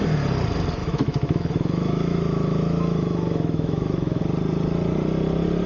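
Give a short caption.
Sport motorcycle's engine pulling away from a stop and running on at a steady pace, heard from the rider's seat.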